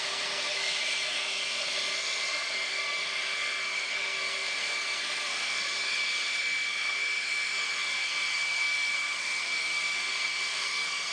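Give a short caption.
The four Pratt & Whitney TF33 (JT3D) turbofan engines of a Boeing VC-137C (707) are running at taxi power with a steady high whine.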